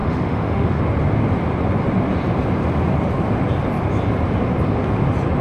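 Steady noise of a large hangar, with faint voices in the background.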